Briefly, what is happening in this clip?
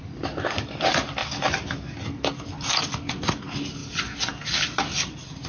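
Cardboard packaging and paper being handled inside a phone's retail box: light rustling and small clicks.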